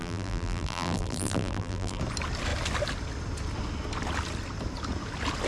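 Hooked fish splashing at the surface beside a kayak as it is landed with a net, the loudest splash about a second in.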